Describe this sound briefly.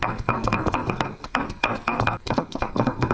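Ginger and garlic crushed on a flat grinding stone with a stone pestle pounded end-down.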